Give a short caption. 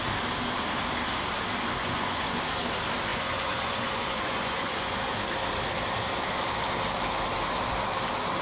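Steady rushing noise of circulating water and pump filtration in a koi tank, with a constant faint hum underneath.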